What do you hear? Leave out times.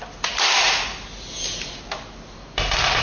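Makita 18 V lithium-ion battery pack slid onto the DPB183 cordless band saw's mount, with a short scrape and a sharp click as it latches home.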